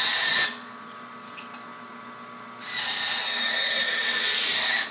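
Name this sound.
bandsaw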